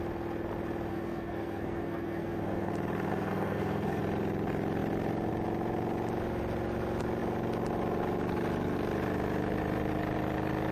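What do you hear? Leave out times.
Honda VTX 1300R's V-twin running through Hard Krome K2 exhaust pipes fitted with Michael's Resonator baffles, heard from the bike while riding.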